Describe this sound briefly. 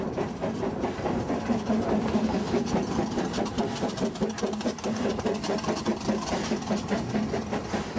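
Narrow-gauge steam train.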